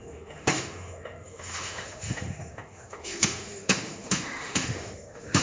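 Sharp clinking knocks, spaced irregularly: one just under half a second in, then four about half a second apart from about three seconds in, and one more near the end.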